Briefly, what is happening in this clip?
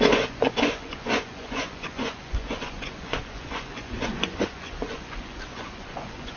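Close-up crisp bites and chewing crunches of chocolate-coated biscuit sticks and a rolled wafer stick. The crackles come in quick clusters with short lulls between them.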